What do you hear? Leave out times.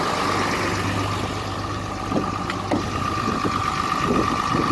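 6.7-litre Cummins turbo diesel of a 2009 Dodge Ram 3500 idling with a steady low hum and a thin high whine.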